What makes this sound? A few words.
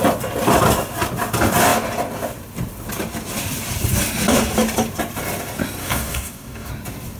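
stream, snow shovel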